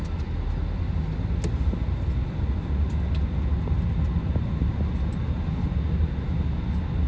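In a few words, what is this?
car interior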